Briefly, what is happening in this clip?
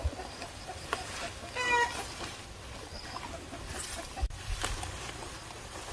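A chicken clucking.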